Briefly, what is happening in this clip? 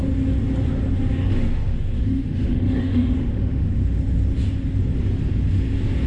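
Band sawmill machinery running steadily, a low hum and rumble heard from inside the operator's enclosed control cab.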